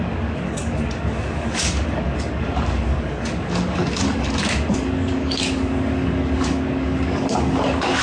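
Small clicks and taps of gel pots and tools being handled at a nail desk, a few scattered knocks with a quick cluster of them near the end. A faint steady low hum comes in about halfway through.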